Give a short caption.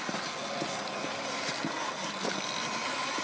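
Traxxas Summit electric RC truck's motor and drivetrain whining steadily as it crawls over leaf litter and rocks.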